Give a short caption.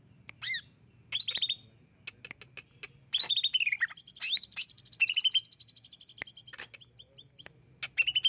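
Green leafbird (cucak ijo) singing.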